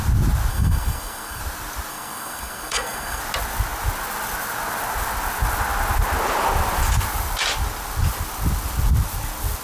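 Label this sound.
marker pen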